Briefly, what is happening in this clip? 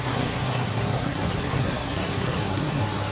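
Motorcycle engine running steadily at cruising speed, with wind and road noise over it.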